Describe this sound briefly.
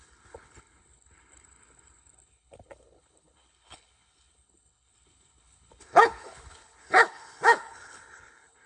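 Belgian Malinois panting while moving along a woodland trail through brush.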